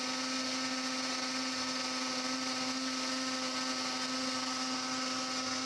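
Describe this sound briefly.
Electric blender running steadily with an even motor hum, puréeing onions, garlic and honey into a smooth liquid.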